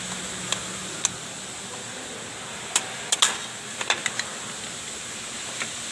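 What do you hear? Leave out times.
Sharp metallic clicks and clinks, irregular and in small clusters, as a screwdriver and the brake shoe hardware are worked into place on a drum brake. A steady hum runs underneath.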